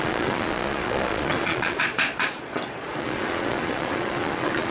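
Hammer tapping a nail into a thin wooden board: a quick run of about six sharp taps about one and a half seconds in, then one more just after and a single tap near the end. A steady hiss runs underneath.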